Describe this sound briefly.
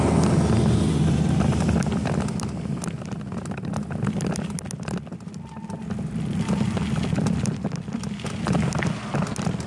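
Riding noise picked up by a bicycle-mounted camera.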